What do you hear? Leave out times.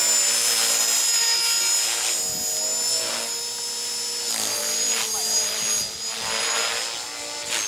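Radio-controlled model helicopter flying, its motor and rotor giving a steady whine whose pitch shifts slightly a few times as it manoeuvres.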